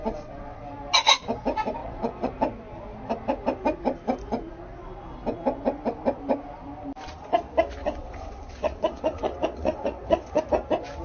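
Domestic chickens clucking in quick runs of short clucks, several a second, with one louder, harsher call a little under one and a half seconds in.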